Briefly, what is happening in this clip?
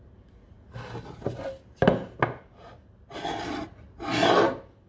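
Irregular scrapes and rubs with a few sharp knocks: a steel combination square being slid and repositioned against a wooden toolbox panel, and the panel handled and laid down on a wooden workbench.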